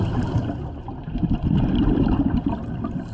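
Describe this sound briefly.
A scuba diver breathing through a regulator underwater.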